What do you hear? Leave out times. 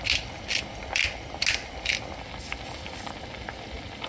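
Doenjang soup with tofu and peppers boiling in a stainless steel pot, a low steady bubbling.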